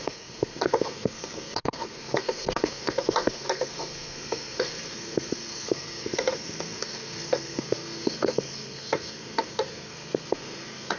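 Scattered sharp clicks and light metal taps, irregular and a few to the second, as the crankshaft end and collar under a Honda lawnmower deck are handled and turned by hand.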